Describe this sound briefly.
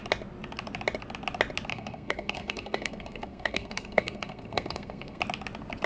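Fast typing on a Stacked TKL layered-acrylic mechanical keyboard with lubed Gateron Milky Yellow switches: a rapid, continuous run of keystroke clacks that the builder calls deep and thocky.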